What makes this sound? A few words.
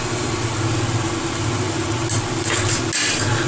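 pot and ladle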